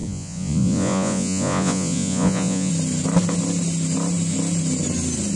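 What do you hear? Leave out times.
Audi Q7 diesel engine heard at the exhaust.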